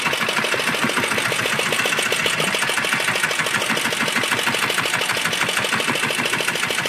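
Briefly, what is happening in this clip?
A small fishing boat's engine running steadily at a low speed, a fast, even chugging that holds unchanged.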